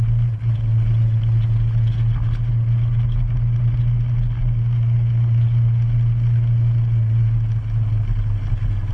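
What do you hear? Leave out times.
Motorcycle engine running steadily under way, a loud low drone with slight rises and falls in pitch.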